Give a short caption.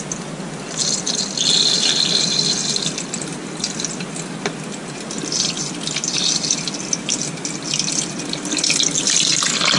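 Water poured from a plastic jug into a plastic tub, splashing onto a rusty metal plate as the electrolysis bath is filled. The pour comes in three spells.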